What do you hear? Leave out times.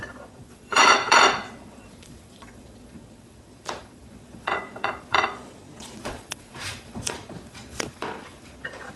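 A pasta server knocking and scraping against a stainless steel colander and ceramic plates as cooked pasta is dished out. The knocks come irregularly.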